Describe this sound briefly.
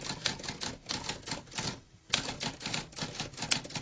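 Typewriter keys clacking in a fast run of strokes.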